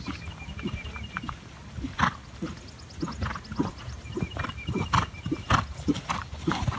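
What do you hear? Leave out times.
Hoofbeats of a ridden horse moving around a sand arena: an uneven run of soft thuds.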